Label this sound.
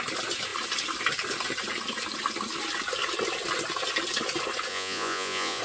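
water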